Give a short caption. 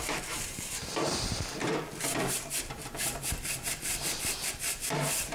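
Bristle cylinder brushes scrubbing the wet cast-iron bore and ports of a freshly bored two-stroke cylinder in soapy water.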